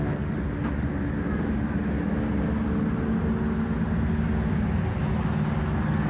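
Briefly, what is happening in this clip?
Steady engine drone, one low hum with overtones holding nearly the same pitch throughout.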